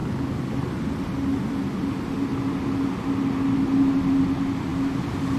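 Low wind rumble with a distant engine's steady hum, a single held tone that comes in about a second in and stays.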